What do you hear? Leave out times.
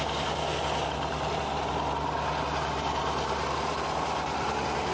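Engine running steadily: a constant low drone with a loud rushing noise over it.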